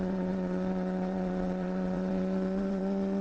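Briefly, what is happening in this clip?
Suzuki GSX-R1000's inline-four engine running under way at steady revs, its pitch drifting slowly up and down with the throttle.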